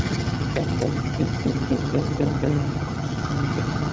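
An engine idling steadily under a run of about eight sharp metal knocks, about four a second, starting just under a second in, as engine parts are struck with a hand tool; more knocks come near the end.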